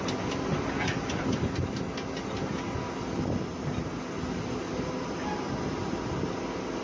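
CAT hydraulic excavator's diesel engine running under load as the machine works its boom and bucket to load a dump truck. Scattered knocks and clatter of rock and soil sound over the engine, with a louder thump about three and a half seconds in.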